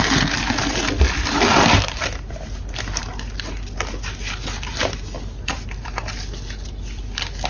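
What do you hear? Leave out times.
Clear plastic wrapping and paper stuffing inside a new handbag crinkling as hands handle them.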